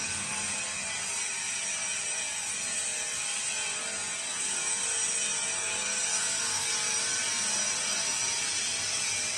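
Stainless steel perfume mixing tank running: a steady, hissing mechanical noise with no change in level.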